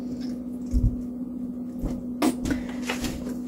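A plastic squeeze bottle of French's yellow mustard being squeezed and handled over a bowl: a few light clicks and soft knocks and a brief soft hiss, over a steady low hum.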